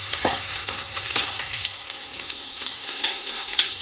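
Sliced shallots sizzling in hot oil and ghee in a steel pressure cooker, with a spoon stirring and scraping them, clicking against the pot a few times.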